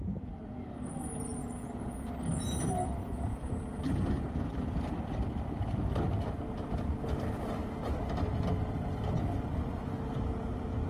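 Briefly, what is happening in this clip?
Mack MRU refuse truck with a McNeilus ZR side loader, its engine running with a steady hum.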